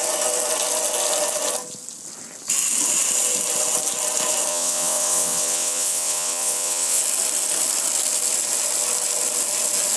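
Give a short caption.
Pressure washer spraying a steady jet of water onto a metal gas grill: a constant hiss of spray with a steady pump hum beneath.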